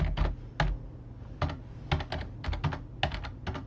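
Typing on a computer keyboard: faint, quick runs of key clicks with short pauses between them, as numbers are keyed in.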